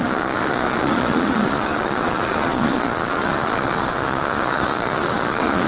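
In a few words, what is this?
RC airplane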